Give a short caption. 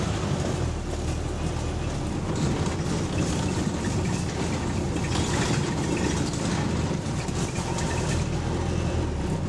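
Interior of a Wright StreetLite single-deck bus on the move: the diesel engine drones steadily while loose fittings and panels rattle with it. A few short hisses of air.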